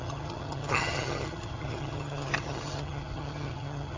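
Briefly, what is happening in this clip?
Steady low background hum.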